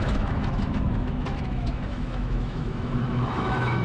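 Steady road rumble and travel noise heard on board a moving toto, a battery-powered e-rickshaw, as it drives along the road.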